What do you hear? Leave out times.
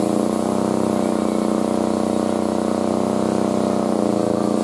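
A motor or engine running steadily, a constant hum that holds the same pitch and level throughout.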